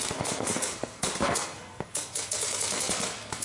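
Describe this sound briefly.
Paintball markers firing rapid strings of shots.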